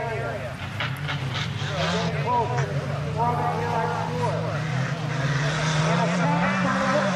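Small pickup truck engines running hard as the trucks race on a dirt track, a steady low drone that rises and falls a little. A few sharp knocks come about a second or two in.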